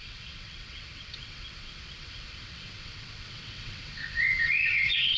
Warren Lake Cape Breton Highlands National Park Nova Scotia
Warren Lake in the Cape Breton Highlands National Park in Mid June. You can hear Swainsons Thrush, Least Fly Catcher, Coyote Barking, ocean surf and the sounds of Lobster Fishermens boats as they collect traps.
NS, Canada, 13 June 2010